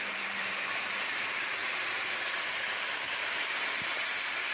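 Chicken pieces shallow-frying in a few spoons of hot oil in a kadai: a steady, even sizzle.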